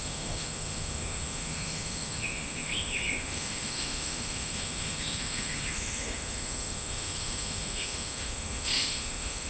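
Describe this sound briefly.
Insects trilling steadily at a high pitch.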